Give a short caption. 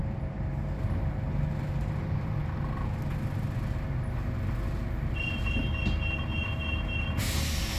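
On board a Scania K320UA articulated bus: its DC09 five-cylinder diesel and ZF Ecolife automatic gearbox running, the engine note rising and falling as it pulls away and shifts.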